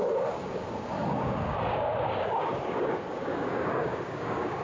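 Jet engines of a four-ship formation of US Air Force Thunderbirds F-16 Fighting Falcons passing low overhead. Loud, deep rushing jet noise that peaks at the start and then wavers in loudness.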